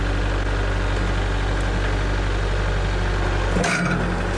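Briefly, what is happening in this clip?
Husqvarna L77 two-stroke chainsaw cutting into a white oak log, its engine pitch wavering up and down under load.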